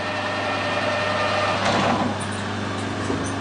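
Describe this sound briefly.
Metal lathe turning a small valve, the cutting tool taking a long cut with a loud harsh hiss over the steady hum of the lathe motor.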